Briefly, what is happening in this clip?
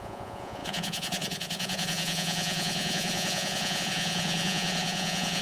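Wood lathe running with a turning tool shear-scraping the inside of a hard live oak bowl.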